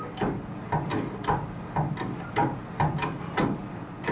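Wildfire hand-pumped hydraulic bridge jack being raised to lift it off its lock mechanism: a regular series of clacks, about two or three a second.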